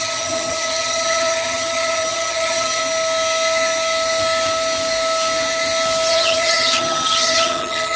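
Handheld cordless vacuum running with a steady whine as its crevice nozzle is drawn over fabric couch cushions, with a couple of short swishes near the end.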